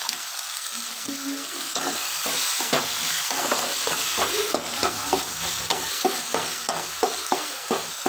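Perforated steel skimmer ladle scraping and stirring chopped tomatoes and onions frying in oil in a metal kadai, over a steady sizzle. The stirring strokes start about two seconds in and come quickly and evenly, a little over two a second.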